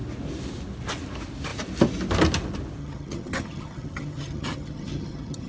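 Scattered light clicks and knocks over a steady low background, with two louder thumps about one and a half seconds in, half a second apart.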